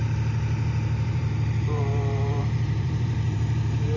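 An engine running steadily with a loud, even low hum. A short pitched sound, like a brief vocal sound, comes about two seconds in.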